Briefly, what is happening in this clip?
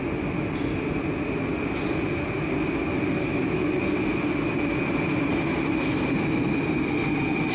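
Moscow-2020 (81-775/776/777) metro train running into the station and slowing to a stop at the platform, with a steady rumble.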